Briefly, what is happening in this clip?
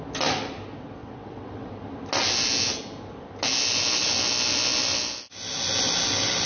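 TIG welding arc on aluminium.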